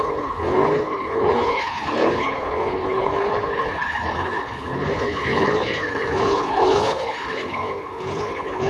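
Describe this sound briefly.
A car doing donuts on asphalt, its tyres squealing in a steady high screech.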